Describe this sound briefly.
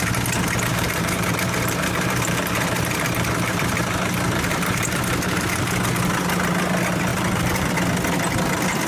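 Nissan Di direct-injection diesel engine idling, with dense rapid ticking over a steady low hum.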